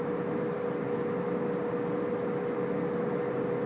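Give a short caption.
Jet airliner in cruise flight heard inside the cabin: a constant rush of engine and airflow noise with a steady hum running through it, unchanging throughout.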